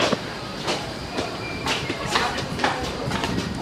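Footsteps of several people walking down concrete stairs, irregular knocks about every half second, over chattering voices, with a short voiced call near the end.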